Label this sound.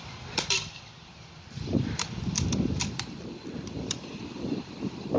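BB gun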